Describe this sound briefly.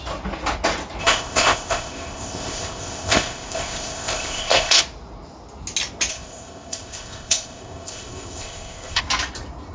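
Small metal parts and hand tools clicking, tapping and clinking on a metal workbench while parts are fitted to a moped frame, at times sparse and at times in quick clusters.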